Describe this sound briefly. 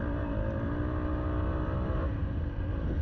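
Dirt bike engine running under load, revving up and down several times, with scattered knocks and clatter.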